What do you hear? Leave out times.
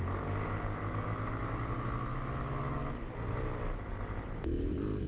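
Honda single-cylinder four-stroke dirt bike engine running under way, its pitch stepping up and down with throttle and gear changes.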